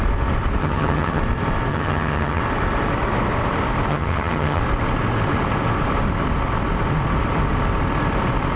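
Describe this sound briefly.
A truck's Cummins ISC inline-six diesel engine running steadily, driving the hydraulics of the Prentice 90ET grapple boom as it is swung and extended.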